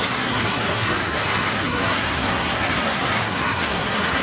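Train running past: a steady rumble and rushing rail noise with a constant low hum through it.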